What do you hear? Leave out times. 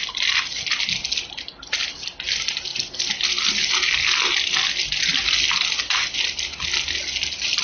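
Thin clear plastic bag crinkling and rustling as hands work it open.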